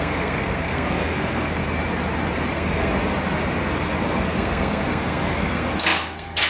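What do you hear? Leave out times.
Steady machinery noise with a low hum.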